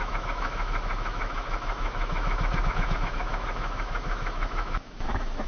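Small motorised outrigger boat's engine running steadily under way, a fast even chugging with a low rumble. It cuts off abruptly about five seconds in.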